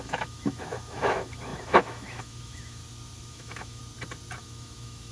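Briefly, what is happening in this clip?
Metal hand tools being handled.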